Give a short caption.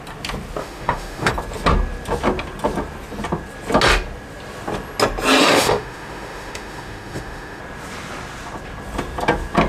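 Manual stack guillotine paper cutter trimming the edges of a book's textblock: separate rasping scrapes as the blade shears through the paper and paper is shifted on the bed, with knocks in between.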